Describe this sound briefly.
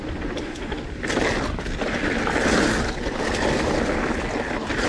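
Mountain bike riding fast over a loose gravel trail: tyres crunching and rumbling on the stones, with frequent knocks and rattles from the bike as it goes over bumps, and a deep rumble of wind on the microphone.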